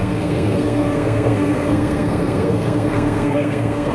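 Tractor pulling a New Holland 488 haybine mower-conditioner through standing grass, the engine and the haybine's drive running at a steady pitch under cutting load.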